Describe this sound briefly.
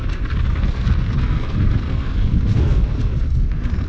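A downhill mountain bike rolling fast over loose dirt and gravel. There is a steady low rumble of wind buffeting the camera microphone, with a continuous rattle and crunch from the tyres and bike.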